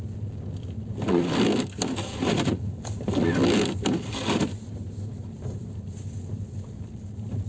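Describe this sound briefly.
Steady low rumble of a car's interior while driving on a snowy, icy road: engine, tyre and road noise.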